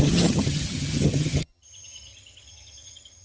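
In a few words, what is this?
insects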